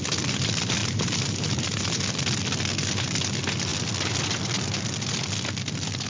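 Large fire burning: a steady crackling hiss with many fine snaps, without a break.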